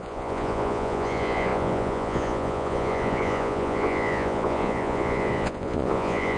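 Gulls calling repeatedly in short, slightly falling cries about once a second, over a steady harbour hiss. A few sharp knocks come near the start and again about five and a half seconds in.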